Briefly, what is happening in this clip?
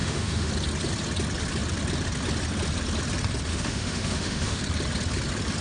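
World War II Mitsubishi A6M Zero fighter's radial engine idling steadily on the ground with its propeller turning.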